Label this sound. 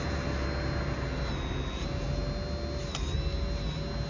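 RC excavator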